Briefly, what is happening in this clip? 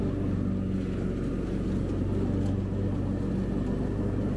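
Cub Cadet riding mower's engine running steadily at working speed while cutting pasture grass, with a low even drone that barely changes.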